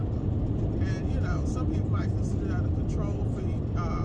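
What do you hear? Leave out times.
Steady low road and engine rumble inside a car cabin moving at highway speed.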